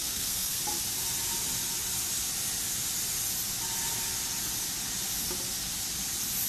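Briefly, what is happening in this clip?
Double-sided wood planer running without a board in it, giving a steady loud hiss.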